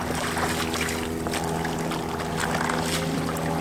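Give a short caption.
Small outboard motor on an inflatable tender idling steadily, a low even hum, with a few light knocks now and then.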